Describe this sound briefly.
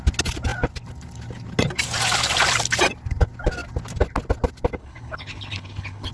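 A large kitchen knife chopping raw chicken on a round chopping board.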